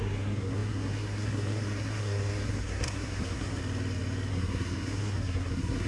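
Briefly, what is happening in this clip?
Yamaha Ténéré 700's parallel-twin engine running steadily under way on the trail.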